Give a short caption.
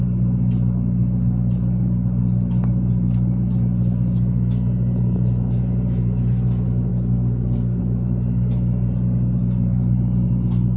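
Steady low hum of room noise.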